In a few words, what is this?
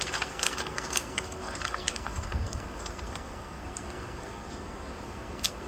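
plastic letters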